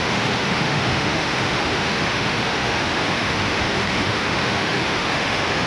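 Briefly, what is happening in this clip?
Heavy rain falling steadily onto waterlogged ground and leaves.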